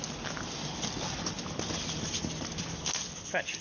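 Footsteps crunching and scuffing on icy, slushy snow over paving stones, a run of small irregular steps.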